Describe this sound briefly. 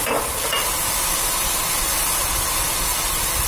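Boondi (drops of gram-flour batter) deep-frying in hot oil in a steel kadai: a steady sizzle.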